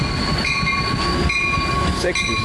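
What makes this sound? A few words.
train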